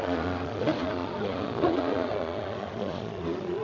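A Ferrari Formula One car's V12 engine running at low revs, its pitch falling, while a crowd shouts and cheers.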